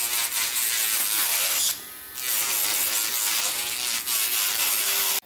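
Electric nail drill grinding gel polish off a fingernail, its motor whine wavering in pitch as the bit presses on the nail. It stops briefly about one and a half seconds in, resumes, and cuts off abruptly near the end.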